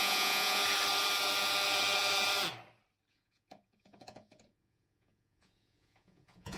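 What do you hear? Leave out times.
Immersion blender running steadily in a plastic jug, puréeing soup with dumplings, potato and carrot.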